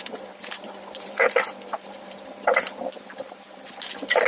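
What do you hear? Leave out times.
Foil blister packets of pH test strips being torn open and handled.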